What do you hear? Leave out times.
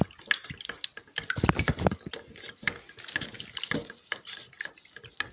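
A utensil stirring a soap-making liquid in a plastic container, to be stirred until it turns clear: irregular clicks and taps of the stirrer against the container and liquid sloshing and dripping.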